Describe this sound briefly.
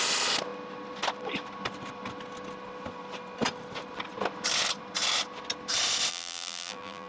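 Arc welding on a steel frame.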